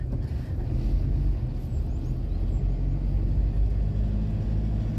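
Engine and road noise heard from inside a moving vehicle's cabin on a concrete mountain road: a steady low rumble, with a slightly higher engine note joining about four seconds in.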